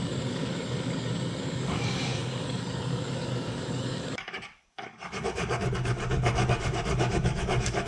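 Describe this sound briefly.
A hand file rasping on the steel teeth of a lathe's carriage pinion gear clamped in a vise, filing off the burrs left where the rack chewed the teeth.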